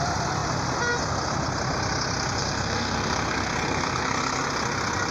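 Diesel engines of large farm tractors running steadily as they roll past close by. Two short beeps sound about a second apart near the start.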